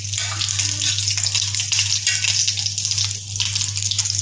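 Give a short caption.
Egg-dipped potato cutlets (aloo tikki) frying in hot oil in a pan: a steady sizzle with scattered small crackles and pops, over a low steady hum.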